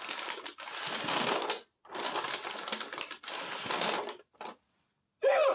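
Paper bag crinkling and crackling in several long bouts as a man breathes in and out of it. Near the end comes one short, loud hiccup.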